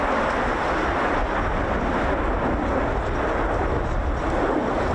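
Jet noise from a Eurofighter Typhoon's twin Eurojet EJ200 engines as the fighter banks through its display, a loud, steady, deep rumble.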